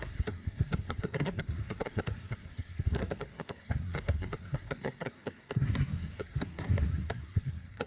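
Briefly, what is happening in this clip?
Aerial fireworks display: a dense run of launch thuds, shell bursts and crackling, overlapping almost without pause.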